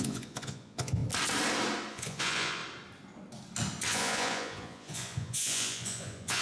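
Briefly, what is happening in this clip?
Pneumatic floor nailer firing nails through solid parquet boards into the plywood subfloor.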